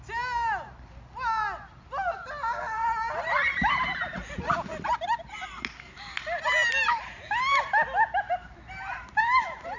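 Young people's voices shouting, squealing and laughing in rising-and-falling calls while inflatable bubble balls bump together, with one sharp knock about five and a half seconds in.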